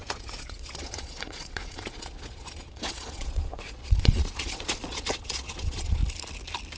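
Crinkling, rustling handling noise as a sweatshirt sleeve moves across close to the microphone while a fishing line is hauled in by hand, with scattered crunches of gravel. A sharp slap near the end as the fish lands on the gravel. A low steady rumble underneath.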